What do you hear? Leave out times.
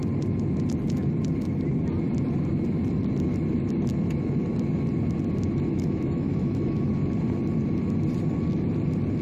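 Jet airliner's engines and airflow heard inside the passenger cabin during the climb: a loud, steady, deep rumble with a faint whine that slowly rises in pitch.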